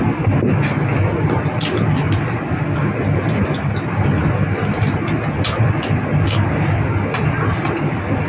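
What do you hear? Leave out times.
Two people chewing roast chicken close to the microphone.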